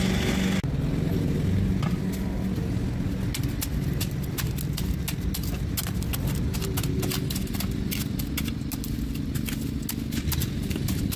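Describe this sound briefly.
Steel shovel digging into dry garden soil, with many short scraping strikes and clinks as the blade bites into dirt and small stones. A steady low rumble runs underneath.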